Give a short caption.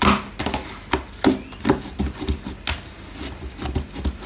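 Glitter slime being squeezed, stretched and pressed flat by hand, giving sticky crackles and small pops.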